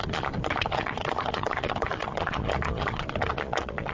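A small group of people applauding, dense quick hand claps that die away near the end.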